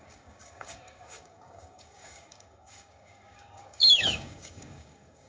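A German Shepherd gives one short, high yelp about four seconds in, sliding steeply down in pitch, over faint scuffling and small clicks as it is held for grooming.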